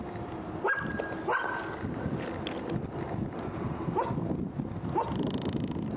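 A guard dog barking in short, sharp single barks, roughly one a second, over steady background noise.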